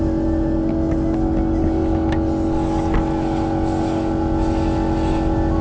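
Air compressor running with a steady hum while a paint spray gun hisses in bursts, spraying black paint onto a motorcycle chassis. A few light clicks come around the middle.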